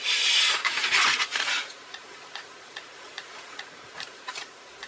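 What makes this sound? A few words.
craft knife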